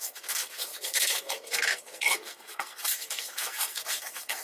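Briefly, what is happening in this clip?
Trowel scraping and rubbing over a damp sand-and-cement mortar bed as it is spread and levelled, in quick, irregular gritty strokes.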